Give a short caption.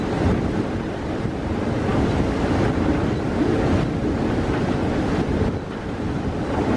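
Wind rushing over the microphone at the open cab window of a diesel locomotive running at speed, over the steady running noise of the train on the track.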